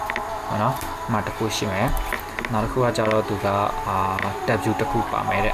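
A voice talking or singing without clear words, over a steady high hum.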